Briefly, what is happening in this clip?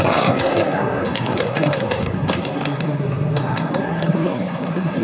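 Black straight-stitch sewing machine running steadily as a zipper is stitched into a lehenga's side seam, with a few clicks from the fabric and machine being handled.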